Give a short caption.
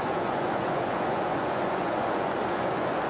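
Steady, even cabin noise inside a jet airliner in flight: the drone of the engines and the rush of air past the fuselage.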